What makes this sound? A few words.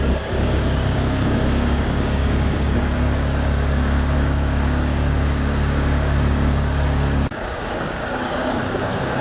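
ATV engine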